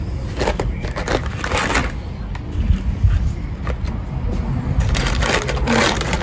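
Brown paper bag crinkling in several short rustles as fried food pieces are dropped into it and the bag is handled. The loudest rustles come about five and a half seconds in.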